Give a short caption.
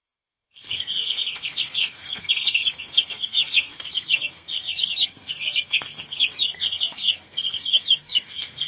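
A flock of young broiler chicks peeping all the time in short, falling chirps.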